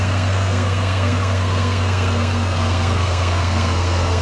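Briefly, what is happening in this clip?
A large John Deere tractor running under steady load as it pulls a forage chopper that is chopping windrowed alfalfa and blowing it into a wagon.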